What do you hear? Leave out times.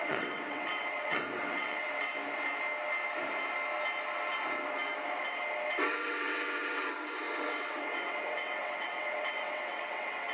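Sound system of an O scale three-rail Southern Pacific Daylight steam locomotive model.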